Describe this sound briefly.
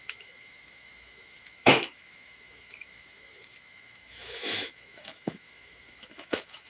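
Plastic building bricks being handled and pressed together.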